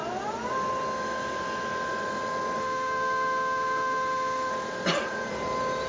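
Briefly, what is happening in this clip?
Lift Hero CPD30 lithium-ion electric forklift at work.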